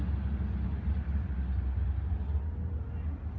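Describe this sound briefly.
A 2018 Mustang GT's 5.0 Coyote V8 and a 2018 Ford F-150 Raptor's twin-turbo V6 idling with a deep rumble at the drag strip start line.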